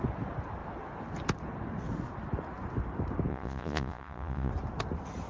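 Ab roller wheel rolling back and forth on rough asphalt, a steady gritty rumble, with a few sharp clicks.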